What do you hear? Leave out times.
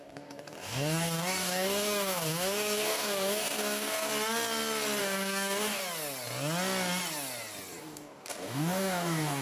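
Chainsaw cutting through a log.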